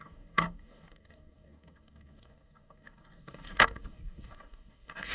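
A few sharp clicks and knocks over a faint low rumble: one a little under half a second in, a loud one about three and a half seconds in, and a short clatter near the end.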